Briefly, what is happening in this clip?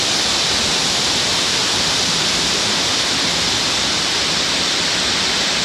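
Steady, loud rush of a waterfall cascading over rock ledges, heard close to the falling water.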